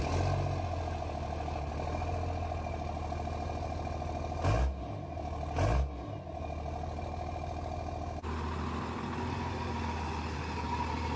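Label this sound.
diesel engine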